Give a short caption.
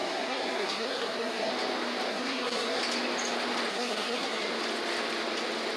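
Steady cabin noise of a city transit bus under way on a highway: engine, tyre and road noise with a faint whine and a few light rattles.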